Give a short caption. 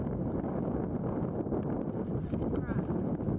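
Steady wind noise on the microphone mixed with water sloshing and splashing against a kayak's hull on choppy water.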